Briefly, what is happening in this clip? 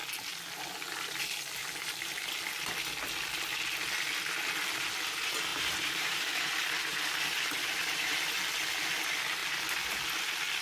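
Whole tilapia frying in hot oil in a pan.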